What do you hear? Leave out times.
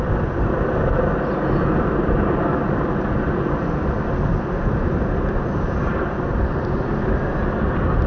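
Medical helicopter coming in to land: a loud, steady wash of rotor and engine noise.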